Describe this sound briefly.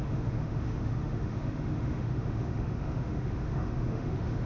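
Cabin noise of a Boeing 747-400 taxiing: a steady engine hum carried through the fuselage.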